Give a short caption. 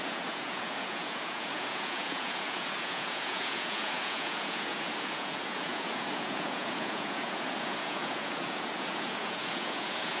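Ocean surf breaking and washing up a flat sandy beach.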